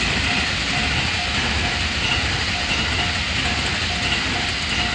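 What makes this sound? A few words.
crossing bell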